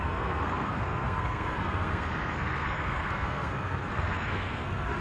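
A small 100 cc Daelim motorbike running at a steady pace, its engine hum mixed with wind rushing over the microphone while riding. A brief rustle comes near the end.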